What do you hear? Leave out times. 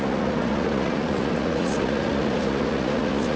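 A steady, loud, engine-like drone: a constant low hum over dense noise.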